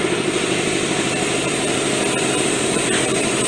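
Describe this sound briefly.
Air compressor running with a steady hum.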